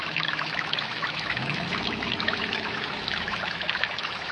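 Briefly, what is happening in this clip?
Water steadily splashing and pouring from a small backyard pond's spillway waterfall and fountain jets into the pond.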